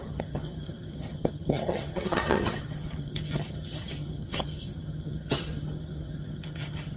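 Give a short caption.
Plastic clicks and knocks from handling a Keurig K-Compact single-serve coffee maker.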